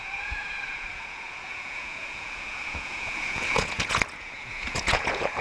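Water rushing steadily along a fibreglass water slide under a sliding rider, then loud irregular splashing and sloshing from about three and a half seconds in as the rider plunges into deep churning water.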